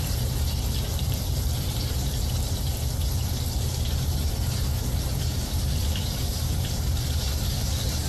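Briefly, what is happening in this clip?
Andouille sausage sizzling as it browns in butter in a pan.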